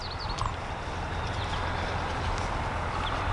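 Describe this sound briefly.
Songbirds chirping in many quick, high, short notes over a steady low rumbling noise.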